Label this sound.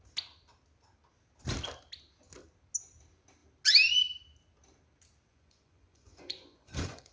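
goldfinch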